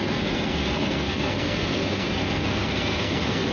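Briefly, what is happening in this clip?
Bunsen burner flame burning with a steady rushing noise while a wire inoculating loop is heated in it to sterilize it.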